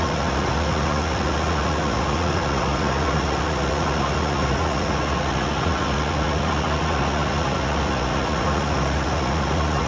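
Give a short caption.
Cessna 172's four-cylinder Lycoming engine and propeller droning steadily in flight, heard inside the cockpit.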